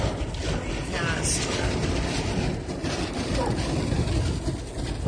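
Steady wind and road noise inside a moving car's cabin in high winds, with a brief louder sound near the end.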